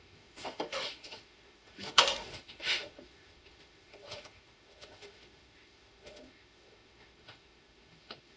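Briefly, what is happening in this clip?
Metal parts and tools clinking and clanking as the Sniper EFI throttle body is fitted onto the intake manifold.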